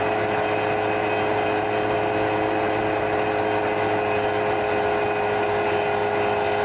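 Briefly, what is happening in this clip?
Steady whine of the X-UAV Talon's electric motor and pusher propeller held at an even cruise throttle, picked up by the onboard camera, with a rushing noise under it.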